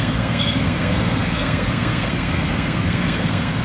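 Steady outdoor background noise, an even rumble and hiss like distant traffic, with a few faint, short, high chirps.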